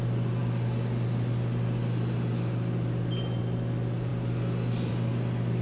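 Haas TM-1 CNC toolroom mill running under power while its head is jogged on the Z axis: a steady low hum, with a short high-pitched tone about three seconds in.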